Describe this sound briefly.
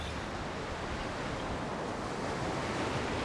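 Ocean surf washing steadily.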